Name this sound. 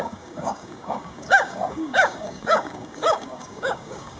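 animal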